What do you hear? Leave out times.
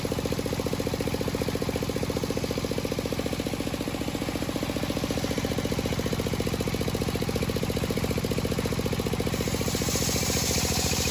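Large circular table saw ripping a long teak beam lengthwise, its drive engine running steadily and pulsing under the load of the cut.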